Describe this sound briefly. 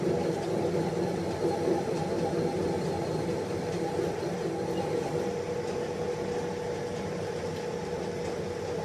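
Metal lathe running steadily.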